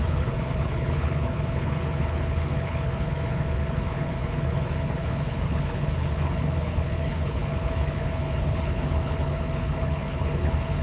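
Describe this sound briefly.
Passenger train running, heard from inside the carriage: a steady low rumble with a constant tone over it.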